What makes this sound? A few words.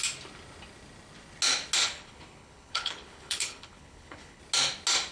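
torque wrench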